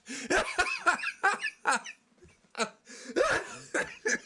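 A person's voice in short bursts without words, its pitch bending up and down, like laughing or coughing.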